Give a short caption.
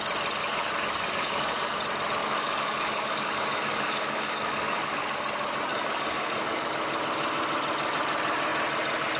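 John Deere 300B backhoe loader's engine idling steadily.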